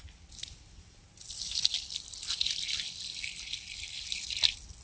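Water poured from a bottle in a thin stream into a hole in packed snow, splashing faintly. The pouring starts about one and a half seconds in and stops shortly before the end.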